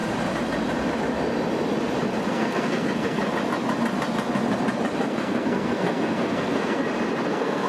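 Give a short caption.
Mixed freight train of tank cars, flatcars and covered hoppers rolling past close by: steady, loud noise of steel wheels running on the rails.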